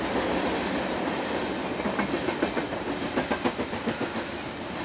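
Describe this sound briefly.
Freight train of covered hoppers and tank cars rolling past at a good clip: a steady rumble of steel wheels on rail with rapid clickety-clack over the rail joints.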